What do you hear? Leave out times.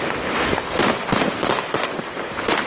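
Aerial fireworks display.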